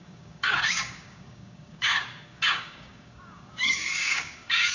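A run of loud, harsh animal calls: five short calls, the longest about four seconds in.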